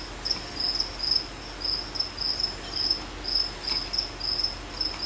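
A cricket chirping steadily, short high chirps repeating about three times a second.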